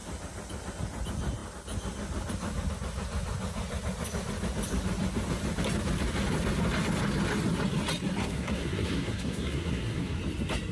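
D51 steam locomotive working past close by, its exhaust beats and running gear growing louder as it approaches and loudest about seven and a half seconds in. Its passenger coaches then roll by with steady wheel clatter and rumble on the rails.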